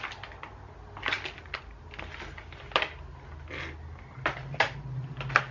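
Scattered clicks and rustles of plastic food packaging being handled as groceries are unpacked, over a faint low steady hum.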